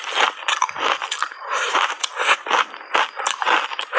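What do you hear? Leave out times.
Ice coated in matcha powder being bitten and chewed: a quick, irregular run of sharp crunches.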